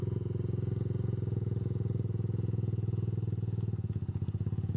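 Kawasaki pit bike's small four-stroke single-cylinder engine running steadily at low revs as the bike pulls away on a rear wheel made of tennis balls.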